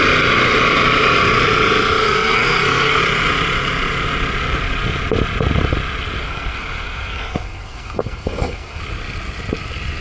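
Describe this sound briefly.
Motor of a 1/20 scale radio-controlled Damen Stan pushy cat model tug running.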